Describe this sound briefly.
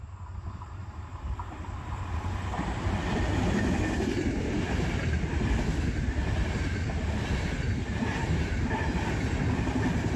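Intercity passenger train, two half-trains with E464 electric locomotives, passing through the station at speed.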